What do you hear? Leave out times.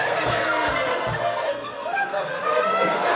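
Audience laughing and chuckling.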